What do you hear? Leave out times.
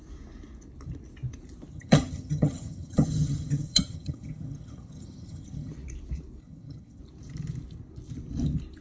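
Close-up eating sounds: chewing, with a fork clicking and scraping now and then on a ceramic dinner plate.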